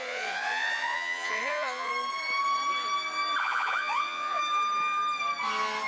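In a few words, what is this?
siren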